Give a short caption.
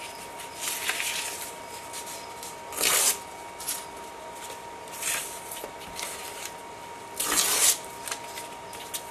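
Old book pages being torn into strips and handled by hand.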